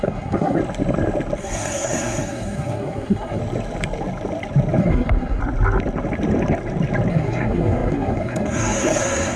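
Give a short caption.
Scuba diver breathing through a regulator underwater.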